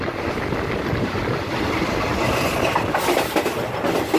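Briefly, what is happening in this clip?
Thai passenger train running on the track, heard from the open gangway between carriages: a loud, steady rattle of wheels and coupled cars with many metal clanks.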